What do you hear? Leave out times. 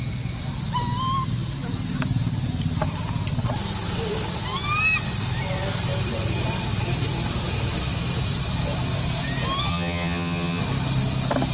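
Outdoor forest ambience.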